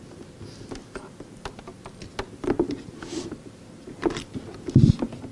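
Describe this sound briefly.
Scattered light clicks and knocks of equipment being handled.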